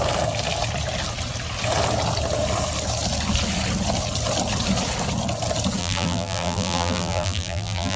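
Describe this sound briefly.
Garden hose spraying water onto vinyl house siding: a steady rushing hiss with splashing that rises and falls in level.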